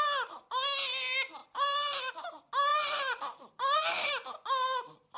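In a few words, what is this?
baby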